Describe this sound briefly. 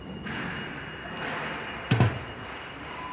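Factory assembly-line machine noise.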